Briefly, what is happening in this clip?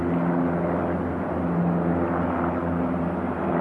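Single-engine piston light aircraft's engine and propeller running, a steady drone that holds much the same pitch throughout.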